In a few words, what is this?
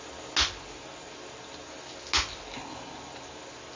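knife strop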